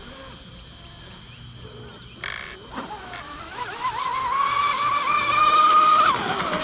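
TFL Zonda radio-controlled electric speed boat at full throttle: a high whine that climbs slowly in pitch as it gets louder, peaks about five and a half seconds in, then drops steeply in pitch as the boat passes and pulls away.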